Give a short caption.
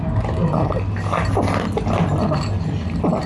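Small dog eating dry kibble from a ceramic bowl: crunching, with kibble clicking against the bowl.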